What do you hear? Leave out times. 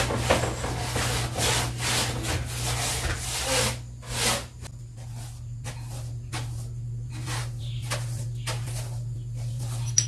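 Bristle broom sweeping a tiled floor.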